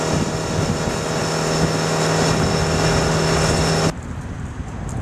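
Mercury outboard motor running steadily at high speed as the boat planes, with the rush of wake and wind. About four seconds in, it cuts off abruptly to a much quieter background hiss.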